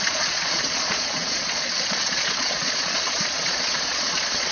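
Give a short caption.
Water trickling and splashing into a pool, heard as a steady wash across several clips that cut in and out abruptly.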